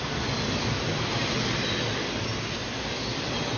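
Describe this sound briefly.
Double-stack intermodal freight train rolling past: a steady, loud rumble and clatter of steel wheels on the rails as the container-laden well cars go by, swelling and easing slightly as successive cars pass.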